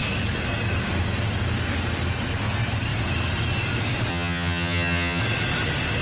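Double-stack intermodal container well cars rolling past, a steady loud rumble of steel wheels on rail, with faint high wheel squeals now and then.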